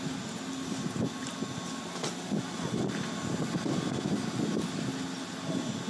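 Gondola lift terminal machinery running: a steady mechanical hum with scattered clacks and knocks as a cabin rolls slowly through the station.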